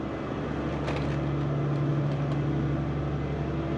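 Steady mechanical hum with a few light clicks about a second and a half and nearly two and a half seconds in, from bolts and a nut being fitted to a ride-on mower's deck height lever.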